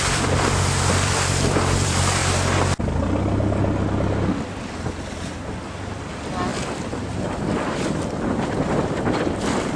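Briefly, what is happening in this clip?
Wind buffeting the microphone over the rush and splash of waves as a small sailboat cuts through choppy sea.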